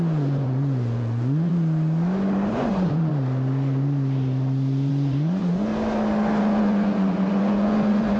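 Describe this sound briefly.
Yamaha GP1800R SVHO jet ski's supercharged four-cylinder engine running under way, with water rushing and spraying around the hull.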